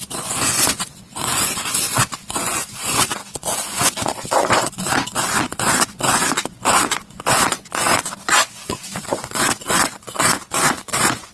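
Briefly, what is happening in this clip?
Large Chinese cleaver slicing raw tuna loin on a plastic cutting board.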